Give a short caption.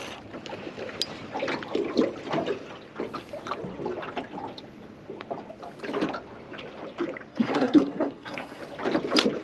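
Water lapping and splashing against a small fishing boat's hull, with irregular knocks and handling noises.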